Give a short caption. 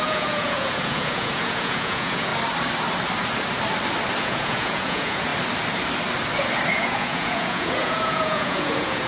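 Steady rush of water pouring from an overhead pool shower spout and splashing onto the pool surface, with a few faint high voices now and then.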